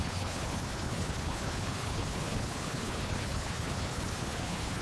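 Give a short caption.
Heavy rain pouring down steadily: a dense, even hiss with a strong low end and no separate drops or events standing out.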